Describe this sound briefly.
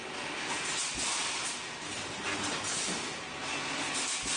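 Automatic rebar mesh welding machine running.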